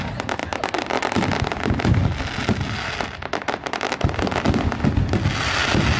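Fireworks and firecrackers going off in a dense barrage: many overlapping bangs and crackles with no break between them.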